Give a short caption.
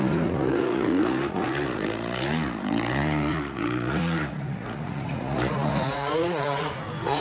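Motocross bikes' engines revving on the track, their pitch repeatedly rising and dropping back as the riders accelerate and ease off.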